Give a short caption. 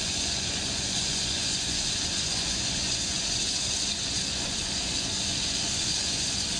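Class 01.10 steam locomotive letting off steam with a loud, steady hiss that does not let up, while moving slowly.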